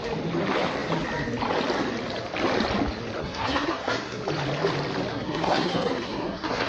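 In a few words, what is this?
water splashing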